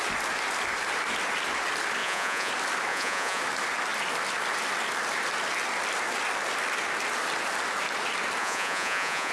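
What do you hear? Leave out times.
Audience applauding.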